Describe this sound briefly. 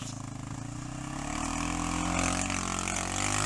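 ATV engines revving hard in a run of rising and falling throttle blips.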